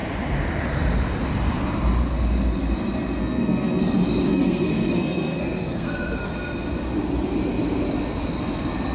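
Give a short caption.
Alstom Citadis low-floor tram pulling in alongside the platform.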